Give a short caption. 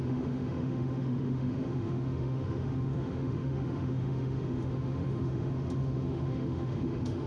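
A turboprop airliner's engines and propellers drone steadily, heard from inside the cabin.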